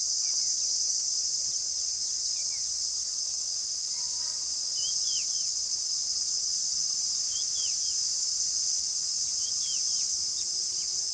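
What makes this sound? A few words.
train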